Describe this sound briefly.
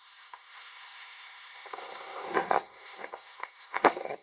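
Latex balloon squeezed and rubbed between the fingers, giving soft rubbery squeaks and rustles against a faint hiss.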